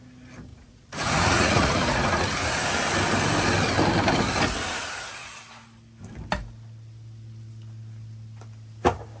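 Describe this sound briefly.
Corded electric chainsaw cutting through wooden deck framing, its motor pitch wavering as it bogs in the wood.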